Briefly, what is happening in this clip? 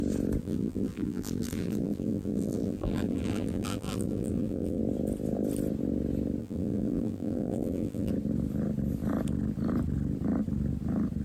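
A cat purring steadily and close up while dozing contentedly, held against the chest inside a fleece jacket, with a few faint rustles and clicks.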